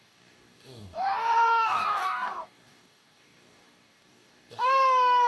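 Two long, high-pitched play-acted screams from a person's voice, one about one and a half seconds in and one near the end that drops in pitch as it stops.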